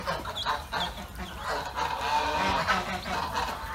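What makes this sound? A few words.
duckling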